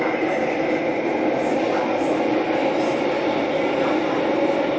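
Interior noise of a Bombardier MOVIA C951 metro car running through a tunnel: a steady rumble with a few steady motor tones over it.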